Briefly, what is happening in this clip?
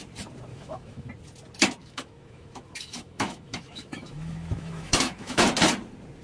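Metal boat-hull sheets being bent up with a wooden plank and a steel bar, giving irregular knocks and clanks.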